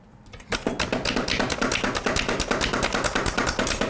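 Hand-operated food chopper cutting celery: a fast, even run of sharp clicks and clatters, starting under a second in.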